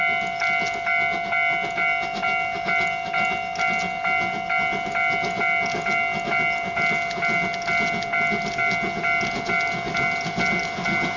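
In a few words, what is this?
steam locomotive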